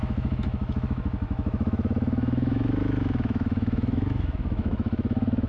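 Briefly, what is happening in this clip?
KTM 690 Enduro's single-cylinder engine running at a steady speed.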